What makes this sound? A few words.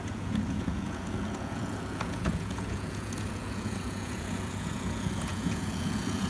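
model train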